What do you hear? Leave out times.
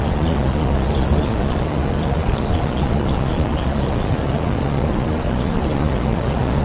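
Steady chorus of insects: one unbroken high-pitched trill, with faint scattered ticks over it.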